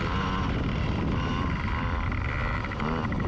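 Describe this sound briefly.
Yamaha PW50 mini dirt bikes' small two-stroke engines revving, the pitch climbing and dropping again and again as the throttle opens and closes.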